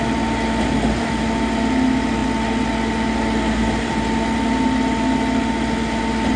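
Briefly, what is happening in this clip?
Trailer-mounted diesel concrete pump running steadily under load while pumping concrete through its hose.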